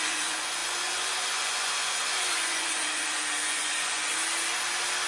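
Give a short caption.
Portable table saw running and ripping old reclaimed pine into narrow strips: a steady motor whine over loud cutting noise, the pitch sagging slightly a few times as the blade takes the load.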